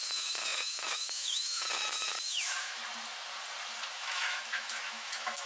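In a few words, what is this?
angle grinder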